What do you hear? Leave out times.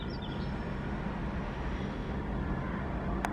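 Birds calling over a low, steady rumble that slowly grows louder as an express train hauled by a WAP-5 electric locomotive approaches.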